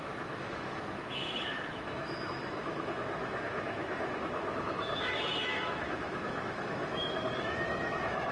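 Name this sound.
diesel locomotive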